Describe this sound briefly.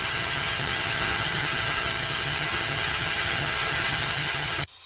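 Remote-controlled chainsaw mounted on a tree trunk running steadily at high revs just after cutting through a limb.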